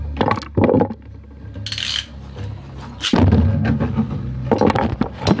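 Beyblade spinning tops launched into a stadium and clashing: a string of sharp clacks and knocks over a low rumble, with a cluster of quick hits near the end.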